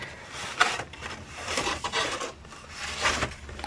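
Stitched paper envelope pockets being leafed through by hand: a few faint paper rustles and soft taps, the sharpest just before a second in.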